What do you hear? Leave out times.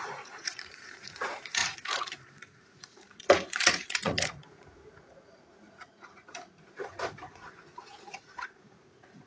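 Cardboard toy box and its packaging handled by hand while being opened: irregular rustling, scraping and clicking of flaps and inserts.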